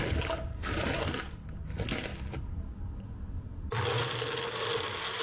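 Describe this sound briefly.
Frozen raspberries clattering into a plastic blender cup.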